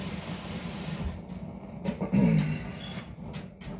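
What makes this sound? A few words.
water tap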